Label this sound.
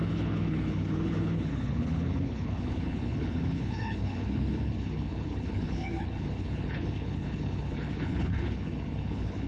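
wheel loader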